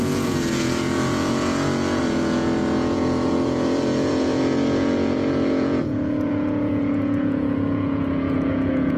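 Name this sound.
race car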